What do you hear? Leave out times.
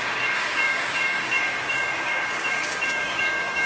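GMD F59PH-led passenger train approaching and sounding its horn.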